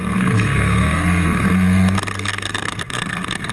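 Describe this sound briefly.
KTM trail bike engine being ridden off-road, heard from the bike itself, its revs rising and falling with the throttle.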